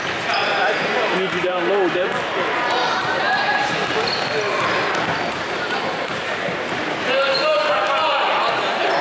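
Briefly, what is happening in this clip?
Basketball bouncing on a hardwood gym floor during play, with overlapping voices of players, coaches and spectators echoing in the large hall.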